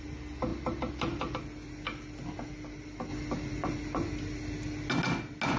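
Wooden spoon stirring chopped onions in olive oil in a glazed tagine, making a run of light clicks against the dish. Near the end come two loud knocks of the spoon against the tagine.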